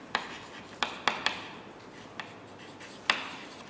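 Chalk writing on a blackboard: a series of sharp, irregular taps as the chalk strikes the board, over a faint scratch.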